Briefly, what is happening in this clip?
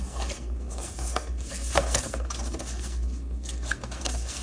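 Paperboard box being opened by hand: the flaps and folded paper rustle and rub, with scattered short scrapes and crinkles, over a steady low hum.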